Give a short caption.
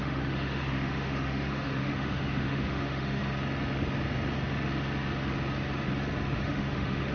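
Compact tractor's engine running at a steady working speed as its front loader bucket pushes snow, a constant low drone.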